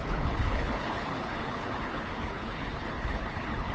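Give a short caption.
City street ambience: road traffic running steadily.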